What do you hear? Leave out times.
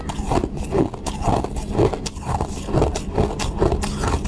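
Biting and chewing a chunk of ice coated in freezer frost.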